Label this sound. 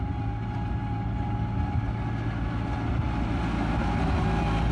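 tractor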